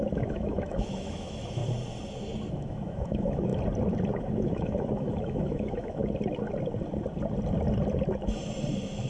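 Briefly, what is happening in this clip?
Scuba diver breathing through a regulator underwater.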